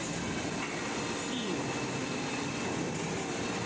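Steady, loud machine noise from a plastic injection moulding machine and its conveyor belt running on a factory floor.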